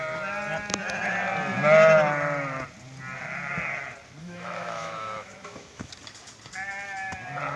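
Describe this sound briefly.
Sheep bleating again and again, long quavering bleats that overlap one another.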